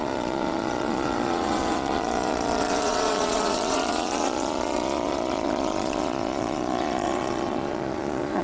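Saito 56 four-stroke glow engine of a Hangar 9 Cessna RC model plane running steadily in flight as the plane makes a close pass. The drone rises in pitch and gets louder to a peak about four seconds in, then drops in pitch and fades as the plane flies away.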